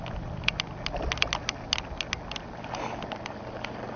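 Heavy rain: irregular sharp taps of raindrops striking the camera and boat, over a steady low hum.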